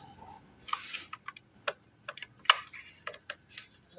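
Plastic parts of an Epson L805 print head and carriage being handled: a brief scrape about a second in, then about a dozen small, sharp, irregular clicks and taps, one much louder than the rest about two-thirds of the way through.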